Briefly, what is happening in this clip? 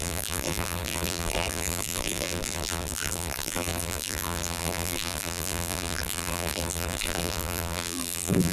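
Several people eating chowmein noodles close to the microphone: chewing and slurping, with frequent sharp clicks of forks against plates.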